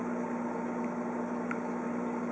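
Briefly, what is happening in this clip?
Steady hum of running aquarium equipment, with a constant bubbling hiss of air bubbles rising through the tank water.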